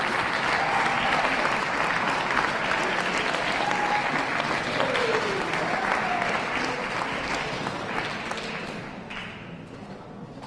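Audience applauding steadily, then fading away about eight and a half to nine and a half seconds in.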